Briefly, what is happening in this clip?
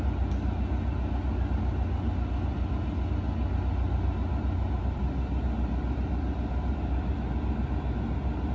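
Siemens Charger SC-44 diesel-electric locomotive running at a standstill, a steady low rumble with no change in pace.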